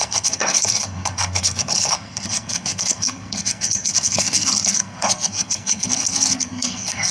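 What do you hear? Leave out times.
Pressed eyeshadow being scraped and dug out of a palette's pans with a small tool: continuous dry scratching and rubbing, dotted with small clicks as the powder cake crumbles.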